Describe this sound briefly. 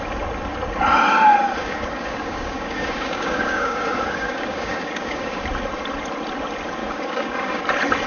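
Steady rush and lap of water around the angler.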